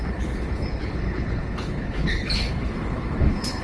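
Steady low rumble of street traffic heard from a pavement, with a few light clicks and a brief high chirp about halfway through.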